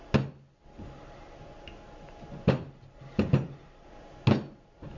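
Handling knocks on a worktable as a clay slab, a wooden rolling pin and pencils are picked up and set down: five short, sharp knocks, one about a third of a second in, a close pair after about three seconds with one just before, and a last one near the end.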